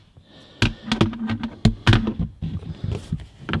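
A few irregular small metal clicks and knocks as a manual sunroof crank is handled and screwed into the sunroof motor of a 1989 Porsche 911 Carrera 964.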